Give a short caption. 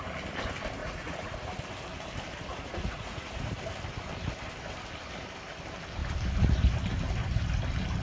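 A stream of water from a pond inlet pipe or fountain jet pouring and splashing steadily onto the pond surface.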